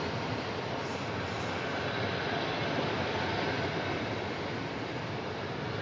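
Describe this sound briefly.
PKP Intercity passenger carriages rolling past a platform, with a steady, continuous noise of their wheels running on the rails.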